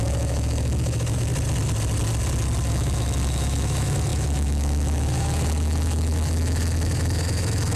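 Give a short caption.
Kawasaki Vulcan 1500 V-twin engine running while the motorcycle rides along, with a heavy rumble mixed with wind noise. The engine note rises and falls with speed through the bends.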